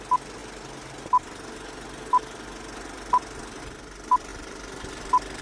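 Film-leader countdown beeps: six short, identical high beeps exactly one second apart, over a steady background noise.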